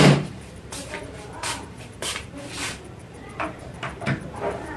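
A sharp knock about a fifth of a second in, then scattered light clicks and taps of a screwdriver being set to the screws of an LED TV's plastic back cover.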